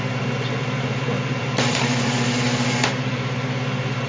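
A solid-state Tesla coil driven by a MOSFET bridge, discharging with a steady buzz in its power-arc mode. About two seconds in it jumps into corona mode for about a second, a loud hiss that starts and stops abruptly. That is the full-power mode, drawing over 7 amps, which heats the MOSFETs fast.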